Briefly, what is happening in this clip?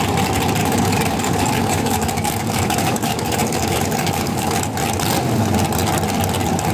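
Dragster engine idling with a steady drone.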